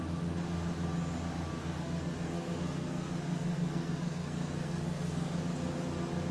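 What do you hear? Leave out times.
A machine running off-screen with a steady, even low drone.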